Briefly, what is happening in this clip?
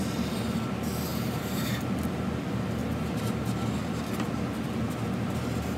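Felt-tip marker scribbling back and forth across paper while colouring in a large area.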